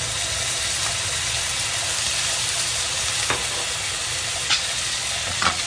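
Minced meat frying in a very hot non-stick pan, sizzling harder as soy sauce is poured in. Near the end come a few sharp clicks as a wooden spatula stirs the meat.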